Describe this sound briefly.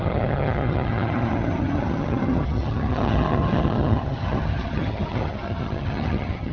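Airbus A330neo's Rolls-Royce Trent 7000 jet engines during a go-around as the airliner passes low overhead.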